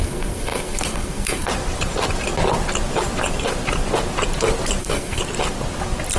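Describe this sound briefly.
Close-miked eating of spicy boneless chicken feet in broth: wet chewing with many small clicks and crunches.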